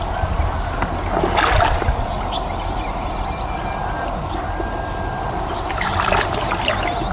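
Water sloshing and splashing as a person wades waist-deep and reaches down into the water by hand, with two louder splashes about a second in and about six seconds in.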